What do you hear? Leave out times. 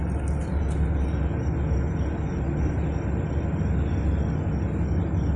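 Distant diesel locomotive of an Ohio Central garbage train, a low steady engine rumble that grows slightly louder as the train approaches.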